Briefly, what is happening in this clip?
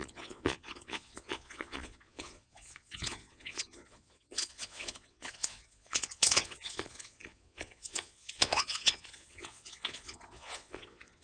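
Close-miked chewing of a mouthful of raw tuna sashimi.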